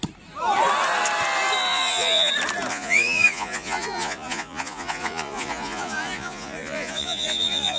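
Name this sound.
crowd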